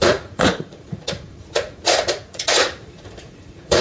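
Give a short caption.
Slide-primed, magazine-fed Nerf blaster being primed and fired again and again: sharp plastic clacks, many in pairs, with short gaps between them.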